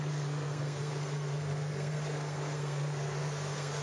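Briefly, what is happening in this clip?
A boat engine running at a steady speed, a constant low drone under rushing wind and water noise.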